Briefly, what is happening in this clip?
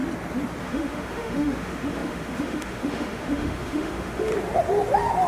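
Chimpanzee pant-hoot.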